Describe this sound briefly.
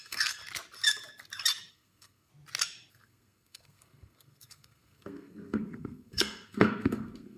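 Galvanized steel turnbuckle handled and its threaded eye bolts spun, giving runs of quick, light metallic clinks and rattles.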